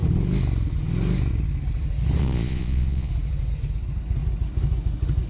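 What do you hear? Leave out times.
A 2004 Harley-Davidson Road King Custom's carbureted Twin Cam 88 V-twin fires up through aftermarket true-dual exhaust pipes, with the carburetor jetted to suit them.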